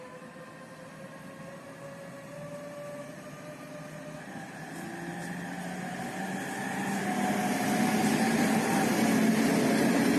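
MÁV class 480 Bombardier TRAXX electric locomotive pulling an intercity train away from the platform, its electric drive whining with pitches that slowly rise as it gathers speed. The sound grows steadily louder as the locomotive comes up and passes, then the passenger coaches rumble by.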